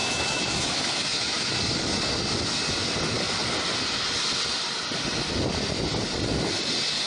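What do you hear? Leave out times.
Jet airliner engines on a runway: a steady rush of turbofans with a faint high whine, as a twin-jet rolls out and a Boeing 737 touches down and slows.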